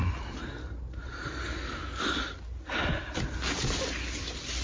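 Soft rustling of a foam packing sheet and cardboard box flaps being pulled back by hand, in a few short scuffs with a faint click or two.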